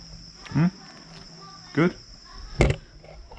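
Crickets trilling steadily and high-pitched, with two brief rising vocal sounds and one sharp click standing out above them.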